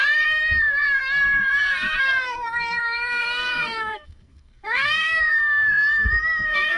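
Tabby cat yowling in two long drawn-out calls, the second starting about five seconds in after a brief pause: the threat yowl of a cat squaring up to another cat.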